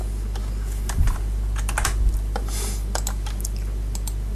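A few scattered sharp clicks and key taps from a computer keyboard and mouse, over a steady low hum.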